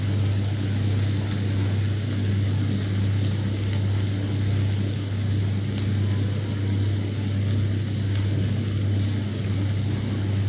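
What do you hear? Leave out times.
Cabbage and egg omelette sizzling steadily in hot oil in a nonstick frying pan, with a spatula pressing and scraping it now and then. A steady low hum runs underneath.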